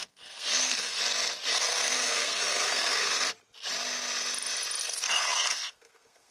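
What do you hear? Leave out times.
Cordless 18-volt drill boring a hole through the sheet metal of a pickup's firewall in three runs: a short, lighter one.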